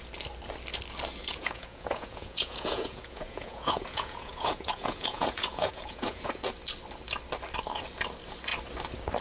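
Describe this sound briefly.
Close-up crunching and chewing as a person bites into crispy garlic chicken.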